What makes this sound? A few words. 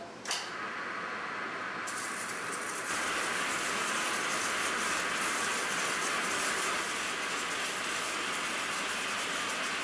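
metal lathe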